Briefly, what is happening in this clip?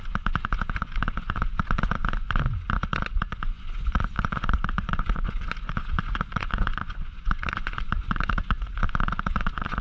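Mountain bike ridden over a rough dirt trail: a constant rattle of small knocks and jolts from the bike and its mounted camera, over a steady low rumble.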